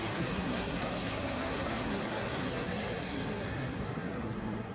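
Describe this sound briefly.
Freight train cars rolling past close by.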